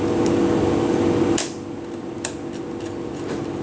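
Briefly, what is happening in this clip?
Plastic clicks as a part is pulled from a Weidmüller CT terminal block on a DIN rail.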